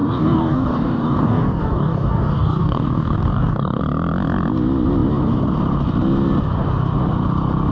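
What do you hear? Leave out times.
A 2017 KTM EXC 300 two-stroke enduro motorcycle with a SmartCarb 2 carburettor, heard from on the bike while it is ridden on a dirt trail. The engine revs up and down over and over through the gears.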